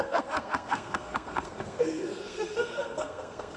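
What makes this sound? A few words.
laughter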